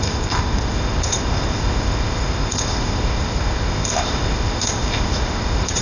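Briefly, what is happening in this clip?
Scattered, irregular clicks of a computer mouse and keyboard, single and in quick pairs, over a faint steady low hum.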